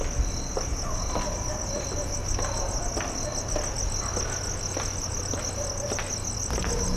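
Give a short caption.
Crickets chirping.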